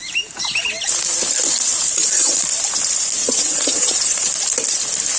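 Fish and sliced onion frying in oil in a wok over a wood fire: sizzling and crackling that thickens about a second in, with a metal spatula knocking and scraping against the wok several times. Birds chirp briefly at the start.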